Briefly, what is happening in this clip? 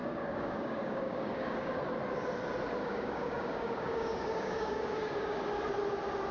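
Moscow Metro train pulling into the station.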